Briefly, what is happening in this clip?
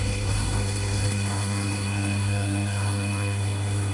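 Micro Balers TC20 twin-chamber baler running under power, its motor giving a loud, steady hum as the ram works down on the load.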